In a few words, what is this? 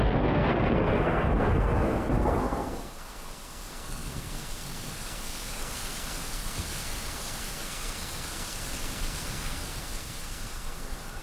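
thunderstorm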